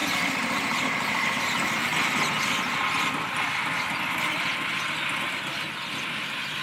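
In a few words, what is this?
vehicle engine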